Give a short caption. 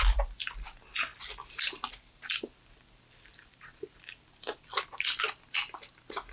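A person chewing dumplings: many short, sharp clicking mouth noises in uneven clusters.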